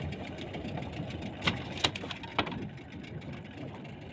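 Small fishing boat's engine idling steadily, with three sharp knocks around the middle.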